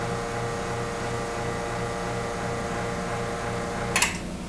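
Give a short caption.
Faema two-group espresso machine humming steadily while a shot pours.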